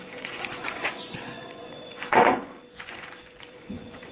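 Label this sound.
baking tray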